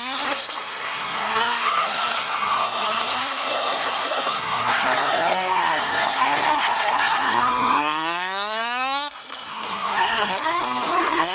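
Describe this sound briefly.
BMW M5 drift car's engine revving hard, its pitch rising and falling over and over as it slides through the corners.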